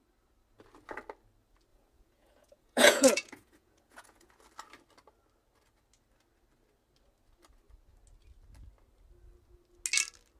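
A plastic plant pot being handled during repotting: a few short rattles and scrapes. The loudest comes about two and a half seconds in and another near the end.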